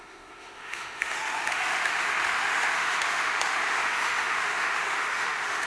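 Audience applauding in a large hall. It begins about a second in after a short hush, swells quickly and then holds steady.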